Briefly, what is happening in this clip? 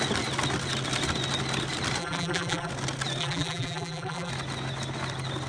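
Peg-Perego Polaris electric ride-on quad driving away over gravel.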